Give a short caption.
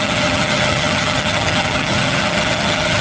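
John Deere 300D backhoe loader's diesel engine idling.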